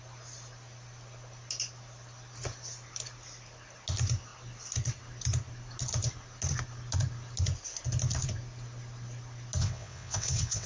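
Computer keyboard being typed on: irregular keystroke clicks, a few scattered ones at first, then steady runs of keystrokes from about three and a half seconds in, over a steady low hum.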